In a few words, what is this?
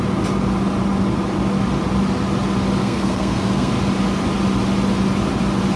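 machine hum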